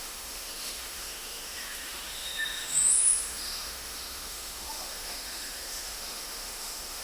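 Steady forest background hiss with faint, scattered bird calls. About two and a half seconds in, a brief loud high-pitched call cuts through.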